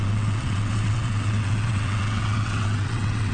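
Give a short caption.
Tractor engine running steadily at an even speed.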